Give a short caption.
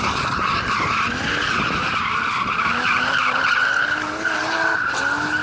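BMW E30 Touring with a Toyota 1JZ straight-six swap, drifting.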